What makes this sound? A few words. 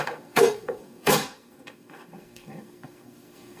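vegetable chopper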